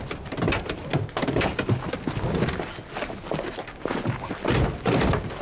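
Station wagon's doors being opened and shut: a string of clicks and knocks, with the two loudest door thunks about four and a half and five seconds in.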